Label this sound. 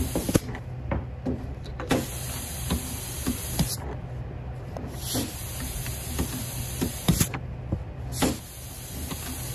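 rod vise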